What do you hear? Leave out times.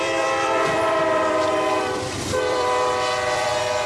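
Diesel freight locomotive's multi-note air horn blowing a series of long blasts with short breaks between them, the warning sounded when approaching a level crossing.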